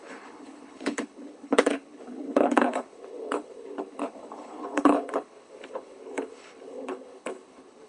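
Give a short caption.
Hollow plastic ping pong balls rolling along plastic toy car track and through K'Nex flip-flop track switches. A low rolling rumble runs under many sharp clicks and clacks as the balls hit the switch arms, the track and the wooden blocks.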